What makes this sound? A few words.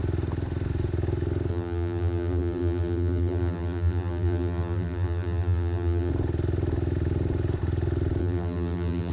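dirt bike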